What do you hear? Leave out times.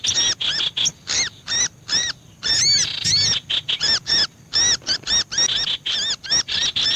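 Bird-lure recording of small birds calling in an agitated, crowded chorus: common iora chattering, mixed with olive-backed sunbird and black-naped monarch calls, as rapid high chirps that overlap one another.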